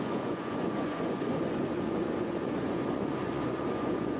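Outboard motor of a coaching launch running steadily at cruising speed, with a constant high whine over the engine noise.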